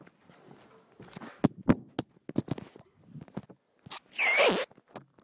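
Clear adhesive tape pulled off the roll: a few sharp clicks and crackles, then one loud ripping screech lasting about half a second near the end.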